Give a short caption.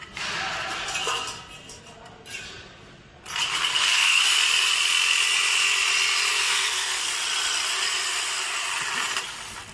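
DeWalt jigsaw cutting galvanised perforated steel cable tray in two long steady runs.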